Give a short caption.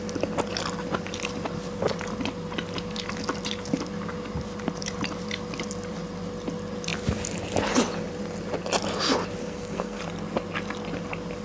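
A man chewing and biting mouthfuls of rice and vegetable dishes, picked up close by a clip-on microphone: wet mouth noises and small clicks, with a few louder bites.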